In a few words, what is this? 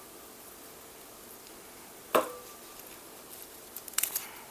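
ceramic dish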